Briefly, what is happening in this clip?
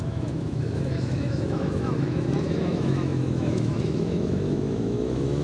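Several speedway motorcycles' single-cylinder engines revving and running together, their pitch rising and falling.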